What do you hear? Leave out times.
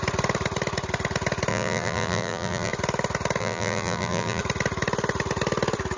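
1958 Gravely walk-behind tractor's single-cylinder engine, converted with a Jenkins overhead-valve kit, running steadily while the machine drives along.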